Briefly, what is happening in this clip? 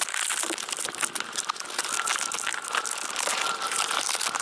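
Masking tape being ripped off and crumpled: faint, irregular crackling and tearing.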